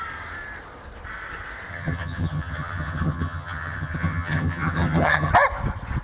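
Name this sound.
dog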